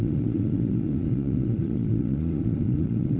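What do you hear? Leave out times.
Steady, low cabin noise of a Boeing 737 jet airliner in flight on its descent: engine and airflow noise heard from inside the cabin, with a faint steady whine above it.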